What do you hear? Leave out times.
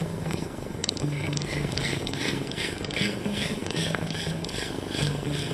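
Bearking Assassin 2000 spinning reel being cranked to retrieve a lure.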